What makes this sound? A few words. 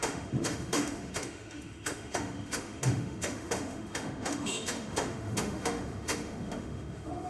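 hammer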